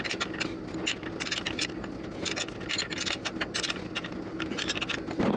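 Metal wrench clicking and scraping against a motor mounting bolt as it is worked loose, a string of irregular metallic clicks.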